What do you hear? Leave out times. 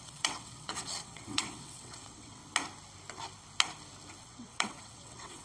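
Tomato purée and masala sizzling softly in a frying pan while a steel spoon stirs it.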